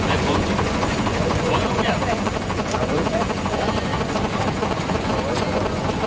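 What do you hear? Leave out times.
A boat's motor running steadily, with indistinct voices over it.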